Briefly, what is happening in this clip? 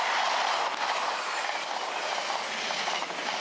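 Freightliner Class 66 diesel locomotive and its long intermodal container train passing close by: the sound grows as the locomotive nears.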